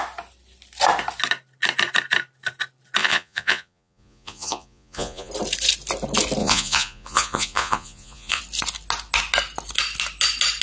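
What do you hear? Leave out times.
Kitchen knife chopping fresh plantain leaves on a wooden board. Soft handling sounds come first.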